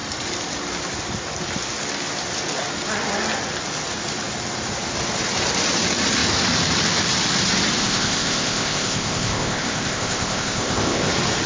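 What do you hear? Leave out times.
Automatic car wash tunnel at work on a car: water spraying while spinning cloth wrap brushes and a hanging cloth mitter curtain scrub it, a steady rushing swish.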